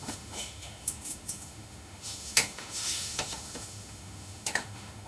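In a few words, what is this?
sizzling pan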